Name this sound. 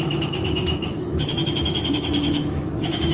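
animal call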